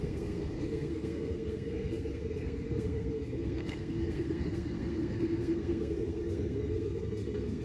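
Steady low rumble and rush of a zipline ride: the trolley running down the cable, with wind on the microphone.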